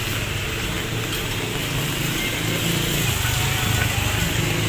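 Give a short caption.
Light rain falling on a city street, a steady hiss, with vehicle engines running low underneath.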